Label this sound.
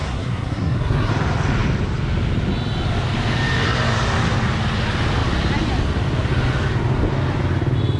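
vehicle traffic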